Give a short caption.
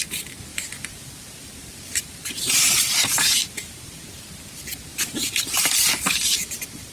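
Pages of a paper CD booklet being turned by hand, the paper rustling and rubbing against paper.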